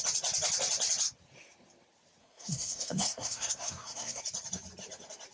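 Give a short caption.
Paintbrush scrubbing acrylic paint onto a stretched canvas in quick rasping strokes.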